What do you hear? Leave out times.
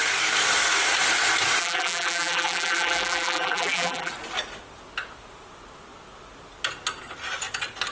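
Small 1-inch bench belt sander running as steel hinge knuckles are ground against the belt.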